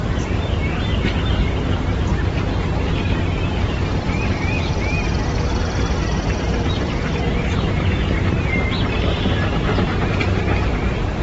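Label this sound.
birds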